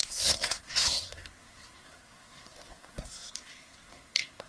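Packaging crinkling and rustling as the router is handled, loudest in the first second and a half, then fainter rustles with a few light clicks and a soft knock about three seconds in.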